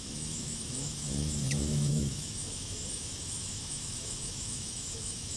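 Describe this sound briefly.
Steady outdoor background of a high, pulsing insect chorus over a low rumble.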